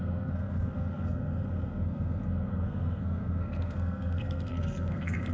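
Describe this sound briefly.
Steady low rumble throughout.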